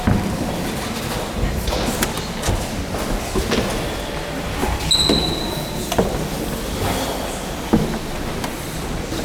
Recording of the beginning of the traditional mass in the St-Martin de Ré church. Good luck to everyone who want to listen to this !